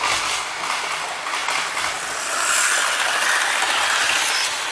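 Model train running along the track past the microphone: a steady whirring rattle of wheels and motor, with a few light clicks early on. It swells as the train passes close, loudest about three to four seconds in.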